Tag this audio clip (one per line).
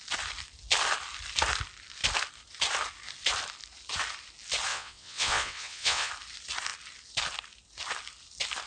steps
walk
footsteps
walking
step
sand
gravel